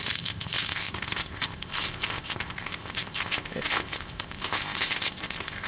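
Foil trading-card booster pack wrapper being torn open and crinkled, a dense run of crackling that stops near the end.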